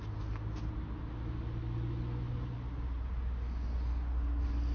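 Road traffic on the surrounding roundabout, led by a heavy vehicle's engine running low and steady. Its pitch drops about three seconds in, and it grows louder toward the end.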